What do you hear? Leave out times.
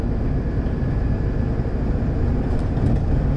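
Scania DC9-29 five-cylinder diesel engine of a Scania K280UD double-deck bus running hard under load, climbing a slope, heard from inside the passenger cabin as a steady low drone mixed with road and body noise.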